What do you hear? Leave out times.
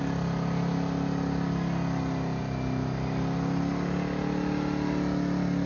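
A hot rod's engine revved up and held at high revs through a burnout, its rear tires spinning against the pavement.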